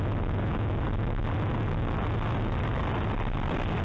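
Steady road and engine noise of a car driving, picked up by a dashcam inside the cabin, with a strong low hum.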